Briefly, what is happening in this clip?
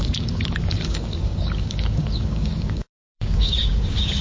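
Steady low rumble of wind on the microphone outdoors, with scattered faint wet clicks.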